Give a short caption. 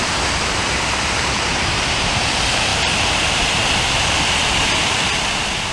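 Water from the Stone Flower fountain's many jets falling and splashing into its basin: a steady rush of water.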